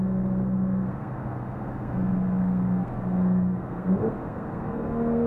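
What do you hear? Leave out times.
Car engines accelerating at highway speed, heard from inside a car's cabin.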